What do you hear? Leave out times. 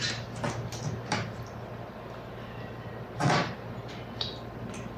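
Eating at a meal.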